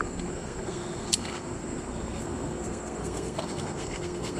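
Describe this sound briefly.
Steady high insect buzz over a steady low hum, with scattered light clicks and scrapes of a small metal tool working at a rusted, mud-caked muzzleloader rifle.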